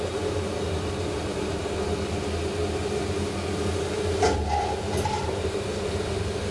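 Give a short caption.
Old Otis traction elevator car travelling up: a steady hum and rumble of the ride with a few light clicks along the way.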